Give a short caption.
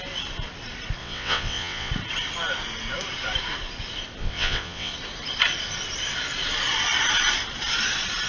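RC cars running on a dirt track: a steady high whine with rising and falling pitch glides, broken by a few sharp knocks.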